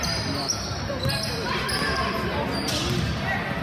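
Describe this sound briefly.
A basketball bouncing on the court, with players and spectators calling out, all echoing in a large gym.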